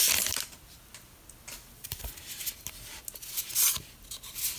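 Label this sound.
card pack wrapper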